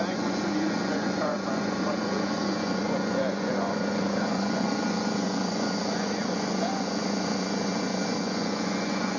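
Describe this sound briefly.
Air compressor supplying a pressure-pot sandblaster, running steadily with a constant drone.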